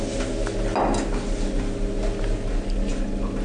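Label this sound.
water tap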